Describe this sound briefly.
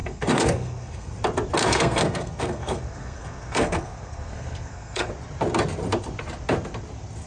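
Scattered sharp knocks, clicks and clunks at irregular intervals as a Jeep Cherokee XJ's radiator and the plastic pieces fitted around it are handled and pulled loose by hand.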